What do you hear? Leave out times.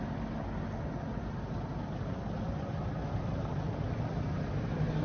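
Street traffic noise as a police escort car drives past, its engine running.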